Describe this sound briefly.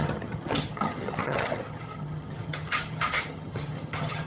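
Kitchen utensils and dishes clinking and clattering: a long, irregular series of sharp knocks and clinks.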